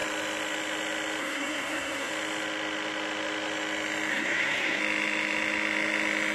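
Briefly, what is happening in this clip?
Mercedes-Benz SLR Scalextric slot car's small electric motor running steadily with a high whine that swells slightly in places.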